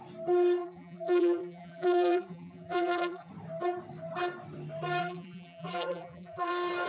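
CNC router spindle running with a steady high whine, swelling louder about once a second as the carving bit bites into the wooden door panel, then holding steady near the end.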